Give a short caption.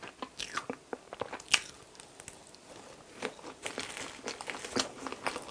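Close-miked chewing of mammoth bread, a large streusel-topped Korean bread filled with buttercream: irregular moist smacks and soft crunches of the crumbly bread in the mouth.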